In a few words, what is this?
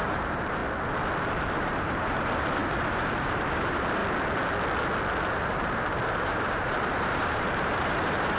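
wind noise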